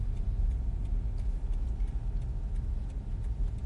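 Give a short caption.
Steady low rumble of a car's road and engine noise heard from inside the cabin while driving, with faint ticking over it.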